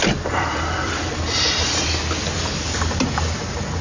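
Belongings in plastic bags being handled: a few sharp knocks and clatter at the start, a rustle of plastic about one and a half seconds in, and one more sharp knock a little past three seconds, over a low steady hum.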